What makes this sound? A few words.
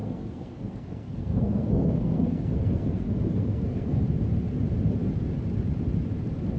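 thunder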